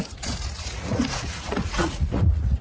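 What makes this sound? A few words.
footsteps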